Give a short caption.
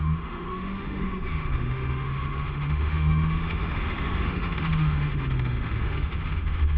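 BMW 318i E30's four-cylinder engine driven hard through a slalom.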